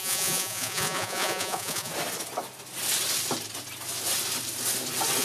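A brooding hen's low clucking and cooing calls, over repeated rustling and scraping of gravel and litter.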